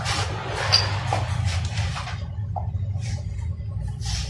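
Hands handling metal engine parts: light rustles and clicks, a sharp tap about a second in and a short metallic clink near the end, over a steady low hum.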